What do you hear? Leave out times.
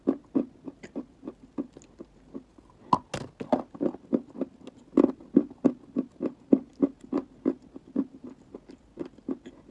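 Close-up chewing and crunching of a chunk of edible chalk clay.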